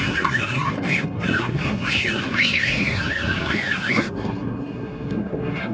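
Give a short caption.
Wind buffeting the microphone on a boat at sea.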